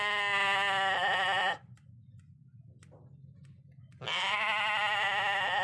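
Sheep bleating twice: a long, wavering bleat at the start and another beginning about three and a half seconds in.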